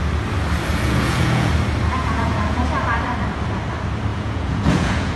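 Steady low background rumble, with faint distant voices and one short sharp noise about four and a half seconds in.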